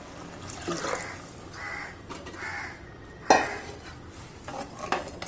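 Water running into a pressure cooker of tomato masala, then a metal ladle stirring it and knocking against the pot, with one sharp knock about midway and a run of short scrapes and clinks near the end.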